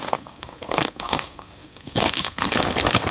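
Clear plastic bag crinkling and rustling as a hand packs moist peat moss into it, in irregular bursts with a short pause about halfway through.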